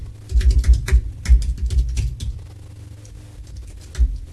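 Typing on a computer keyboard: quick runs of key clicks, a pause of about a second and a half, then another short run near the end.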